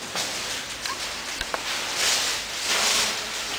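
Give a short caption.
Large flip-chart paper sheets rustling as they are lifted and turned over the top of the chart, in several swells.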